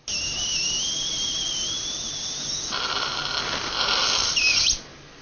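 Surgical suction aspirator hissing with a thin high whistle that slowly rises in pitch. About two and a half seconds in it turns to a rougher hiss, gives a brief sharp glide, and cuts off suddenly about four and a half seconds in.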